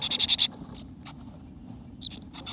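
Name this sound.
chickadee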